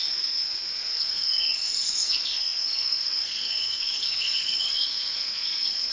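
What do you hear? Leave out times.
Rainforest ambience.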